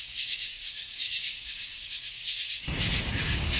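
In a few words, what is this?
animal chorus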